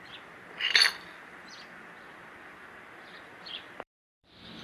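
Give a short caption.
Steel gears and shaft parts clinking as they are handled and set down on a tile floor.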